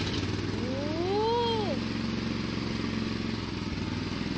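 Small single-cylinder petrol engine driving a sugarcane juicer catches on the recoil-starter pull and runs at a steady speed. About a second in, a short rising-and-falling voice call rises over the engine.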